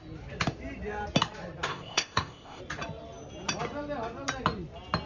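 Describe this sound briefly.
Heavy butcher's cleaver chopping into a bone-in cut of beef on a wooden log chopping block.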